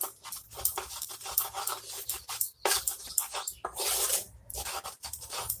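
A spatula scraping and knocking rapidly against a metal pan, clearing out leftover cooked dal batter, with a short break about two and a half seconds in.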